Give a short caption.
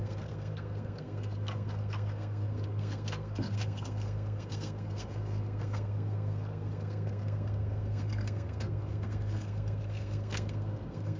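Small clicks, taps and scrapes as parts are worked loose by hand on a car's steering column, over a steady low hum.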